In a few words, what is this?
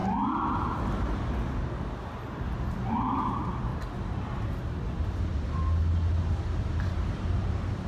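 siren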